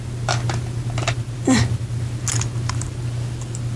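A few faint, scattered clicks and taps of small plastic toy figures being handled and set down on the playset, the loudest about one and a half seconds in, over a low steady hum.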